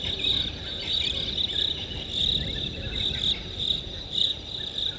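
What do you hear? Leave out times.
A steady, high, pulsing chirr of night insects.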